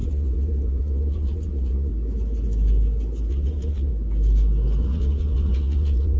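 Gloved fingers rubbing and scratching across the textured wax surface of an encaustic panel: faint, irregular dry scratching strokes over a steady low hum.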